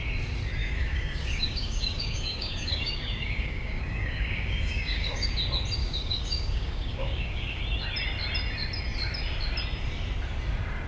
all the mornings of the ... - jun 21 2013 friday 04:26
Maribor, Slovenia, 21 June